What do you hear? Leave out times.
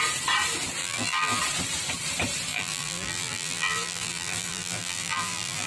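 Shredded cabbage and vegetables sizzling on a large flat griddle (tawa), stir-fried with a metal spatula that scrapes and strikes the pan over and over, each strike ringing briefly.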